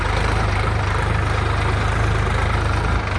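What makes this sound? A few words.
tractor engine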